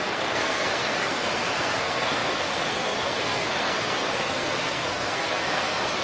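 Swollen river in flood, fast brown water rushing past in a steady, unbroken rush.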